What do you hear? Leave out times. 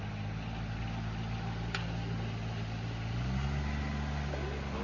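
Engine of a military off-road utility vehicle (side-by-side) running steadily.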